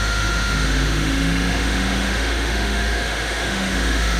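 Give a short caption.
Shop vacuum running, its hose nozzle sucking metal chips off a milling machine vise and table. The motor's pitch glides up and down again and again, and a thin whistle comes and goes.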